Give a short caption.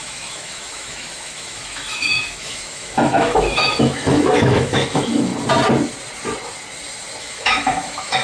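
Dishes and utensils clattering and clinking in the kitchen, in a few bunches of knocks.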